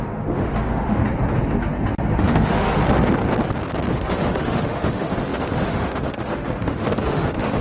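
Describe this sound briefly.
Passenger train running along the line, heard from an open coach window.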